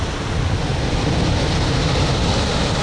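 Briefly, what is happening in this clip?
Sea surf washing onto the shore, with wind rumbling on the microphone.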